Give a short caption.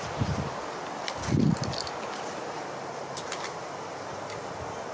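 Handling of a rope coil and metal climbing hardware.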